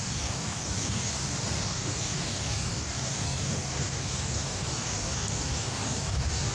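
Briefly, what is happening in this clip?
Outdoor wind noise.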